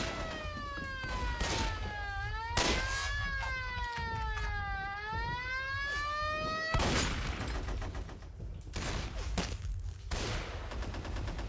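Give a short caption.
Rapid gunfire in volleys.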